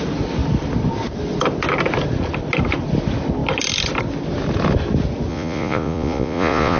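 Ratchet wrench clicking in short uneven runs as it tightens the castle nut on an ATV's axle hub, with a brief louder rasp about three and a half seconds in.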